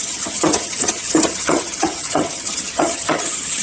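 Metal spatula knocking and scraping against a non-stick pan while chopping and stirring crumbled egg kothu idli, about eight short knocks starting just over half a second in, over a steady light sizzle from the pan.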